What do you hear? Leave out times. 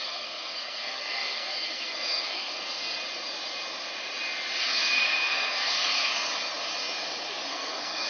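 Jet2 Boeing 757 jet engines running as the airliner rolls along the runway: a steady roar with a high whine.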